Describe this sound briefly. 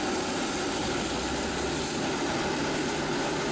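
Boeing 737-300's twin CFM56-3 turbofan engines running at taxi power: a steady jet whine of several high tones over a hiss.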